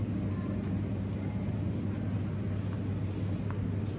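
Steady low hum and background noise of a supermarket's produce section, with no clear voices.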